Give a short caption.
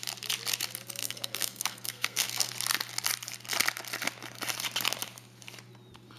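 Foil trading-card pack wrapper crinkling and being torn open by hand.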